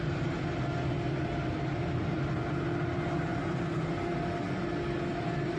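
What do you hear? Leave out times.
Tornos Swiss-type CNC lathe running while it machines small titanium parts: a steady mechanical hum and whir with a few constant low tones.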